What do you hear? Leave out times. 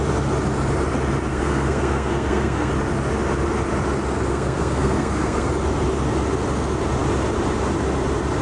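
Steady drone of a C-130's four Allison T56 turboprop engines and propellers in flight, heard inside the aircraft as a loud hum with steady low tones.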